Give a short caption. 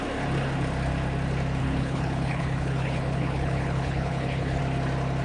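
TYM T254 sub-compact tractor's diesel engine running while its front-loader hydraulics lift a heavy pallet of salt bags on pallet forks.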